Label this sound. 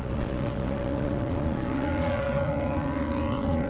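mechanical drone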